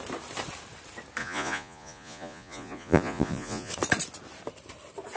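Irregular footsteps, knocks and clacks on scattered wood and debris as someone picks their way through a cluttered shed, with a few sharper knocks about three and four seconds in.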